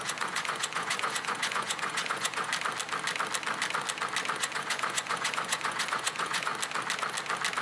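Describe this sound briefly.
A 90-year-old WWII-era narrow-fabric shuttle loom running at speed, weaving webbing: a fast, even, unbroken mechanical clatter.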